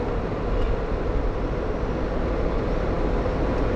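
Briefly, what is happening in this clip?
Diesel engines of a New Holland E145 excavator and a Fendt tractor running steadily while the tractor pulls its dump trailer into place beside the excavator.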